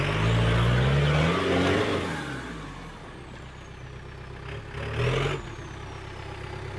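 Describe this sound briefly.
Modified off-road pickup truck's engine working under load in deep mud, running loud and steady.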